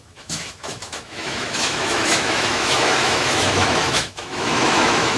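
Large wooden floor panel being handled: a few knocks, then two long stretches of scraping as the panel is dragged and slid across its supports.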